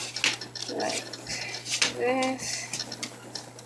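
Handling noise of a paper strip being worked with a plastic bone folder on a wooden tabletop: two sharp clicks, about half a second and two seconds in, and light paper rustling. A short bit of voice comes just after the second click, over a steady low hum.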